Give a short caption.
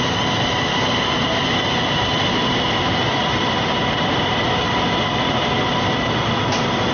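Electric trains at a station platform: a steady whine of several held tones over a rushing noise as a regional electric multiple unit pulls away.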